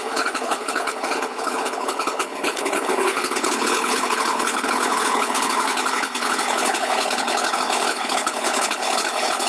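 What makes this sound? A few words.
outboard motor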